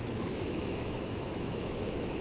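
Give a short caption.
Steady, loud rumble of a moving train, with a low hum running under it.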